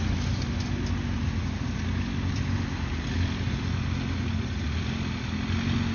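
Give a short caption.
Mahindra Thar jeep engines running in low gear as the vehicles crawl up a rocky trail one after another.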